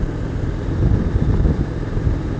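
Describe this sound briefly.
Motorcycle running at steady road speed: a low engine drone under a steady rush of wind.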